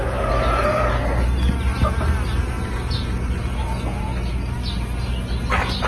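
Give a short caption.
Honey bees buzzing in a steady low hum, with a few short higher sounds over it.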